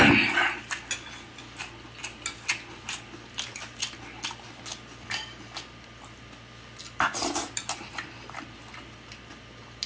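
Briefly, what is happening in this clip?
A metal spoon clinks and scrapes on a ceramic plate of rice and beef, between close-miked chewing.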